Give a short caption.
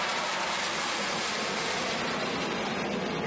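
Swiss Air Force F/A-18 Hornet twin-engine jet fighter flying a display pass: a steady, even rush of jet engine noise with no clear pitch, holding level throughout.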